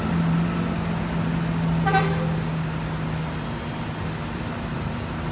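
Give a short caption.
An intercity bus pulls away with its engine running, sounding its horn in long held tones at several pitches.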